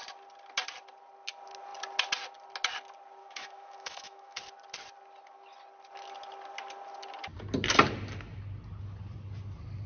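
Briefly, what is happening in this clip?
Metallic clicks and clinks of a socket and ratchet on the engine-mount bolts of a Citroen C4 being taken off, over a steady faint hum.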